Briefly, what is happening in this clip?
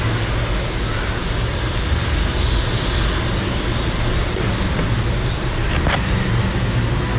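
A steady low rumble, like road traffic or a running motor.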